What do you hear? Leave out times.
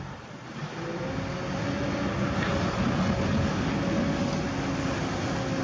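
Kobelco SK200 excavator's diesel engine running under load as it digs and swings.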